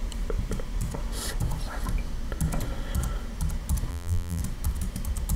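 Typing on a computer keyboard: faint, irregular keystroke clicks as an account name is entered.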